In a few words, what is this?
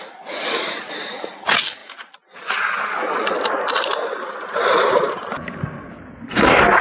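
gunshot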